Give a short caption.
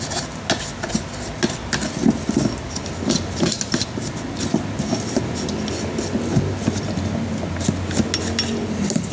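A small stiff brush scrubbing dirt off an electric fan's motor housing and bearing frame. It makes a rapid, irregular scratching, with small knocks from the plastic and metal parts being turned in the hand.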